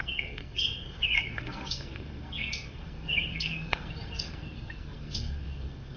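A bird calling over and over, a short two-part call about every half second, over a faint low outdoor rumble.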